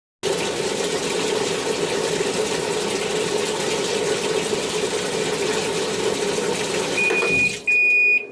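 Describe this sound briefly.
Panasonic NA-F60B10 top-loading washing machine running with a steady rushing noise.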